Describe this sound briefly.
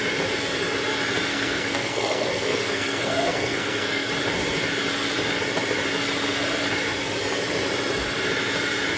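Black+Decker electric hand mixer running steadily, its beaters whirring through cream cheese batter for a cheesecake filling.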